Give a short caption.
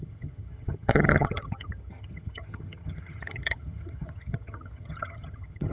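Muffled underwater sound heard through a submerged waterproof camera housing: water rumbling and swishing, with a few sharp knocks.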